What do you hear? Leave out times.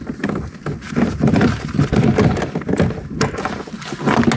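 Knocks and clatter of gear against a fishing kayak, many sharp strokes in a row.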